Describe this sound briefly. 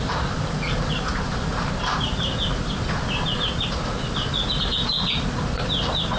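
Cat eating dry kibble from a metal bowl, with faint scattered crunches and clicks.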